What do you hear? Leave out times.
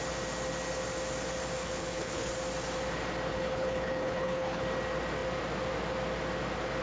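Tanaka LMXVIIZ 6 kW laser cutting machine cutting 3/8-inch mild steel.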